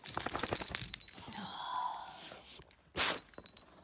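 Metallic jingling and clinking for about a second and a half, then a short, steady whine and a sharp burst of noise near the end.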